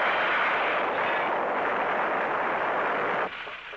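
Loud, dense rushing noise of tornado wind, which cuts off suddenly about three seconds in. A quieter, even ticking of a teletype printer follows, about three ticks a second.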